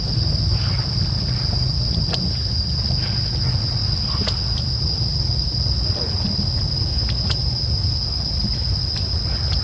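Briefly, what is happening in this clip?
Steady high-pitched drone of insects, unbroken throughout, over a low background rumble, with a few faint scattered clicks.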